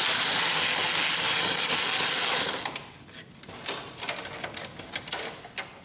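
Cordless electric screwdriver running steadily as it backs out a screw, stopping about two and a half seconds in; then a few light clicks as plastic parts and flat cables are handled.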